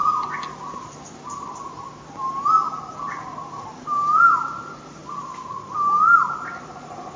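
A bird's whistled call repeated about every two seconds, four times. Each call is a level note followed by a higher note that slides back down.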